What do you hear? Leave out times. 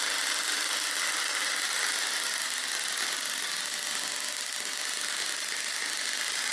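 MIG welder arc crackling steadily as steel brackets are welded.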